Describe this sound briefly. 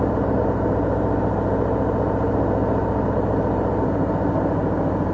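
Cruiser motorcycle engine accelerating on the road.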